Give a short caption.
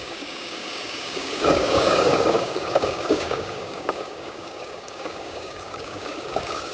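Rushing river water splashing against a small paddled boat running through choppy rapids, with short sharp splashes and a few low thumps.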